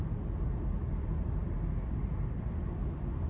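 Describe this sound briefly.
Steady low road and engine rumble heard inside a moving car's cabin.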